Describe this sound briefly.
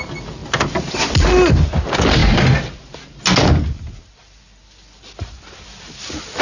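Wooden bedroom door banged and shoved open.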